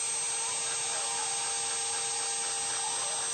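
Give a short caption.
Small CNC router spindle running with a steady whine while its bit mills a round pocket into a wood block, with the 12 V blower fan of a homemade cyclone dust extractor running alongside.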